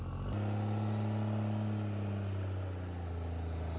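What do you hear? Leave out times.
Dodge Ram's 5.9 L Cummins diesel engine under heavy throttle, pulling a semi dry-van trailer across soft mud.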